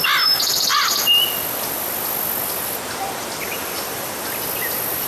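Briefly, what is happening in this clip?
Steady high-pitched chorus of insects in a field.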